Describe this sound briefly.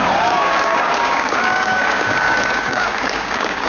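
Crowd applauding and cheering, with a few held calls or whistles above the clapping.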